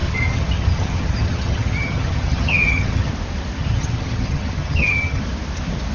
Mitterleiten, Aschau im Chiemgau, Deutschland - The Rooster and His Chickens
Der Hahn und seine Hühner. Auf dem Misthaufen an einem viel zu warmen Wintertag. Jedoch lag Schnee …
Und ein Flugzeug zieht am Himmel vorüber.
Bayern, Deutschland, 22 February 2022